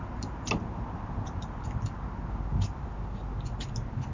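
Scissors snipping through ultra-fine insect mesh netting: faint, scattered clicks, the loudest about three-quarters of a second in.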